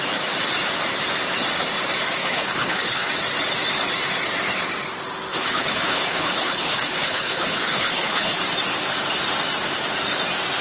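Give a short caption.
Plasser & Theurer PM 1000 URM formation rehabilitation machine working on the track.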